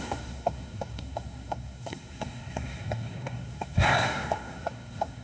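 Toyota Camry's hazard flasher ticking steadily, about three clicks a second, in a quiet cabin. About four seconds in, a brief rustle with a low thump of someone moving.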